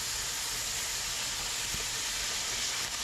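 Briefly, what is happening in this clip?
Oxy-fuel cutting torch hissing steadily and loudly as it cuts steel.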